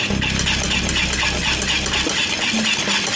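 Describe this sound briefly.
Wire whisk stirring cornmeal porridge in an aluminium saucepan.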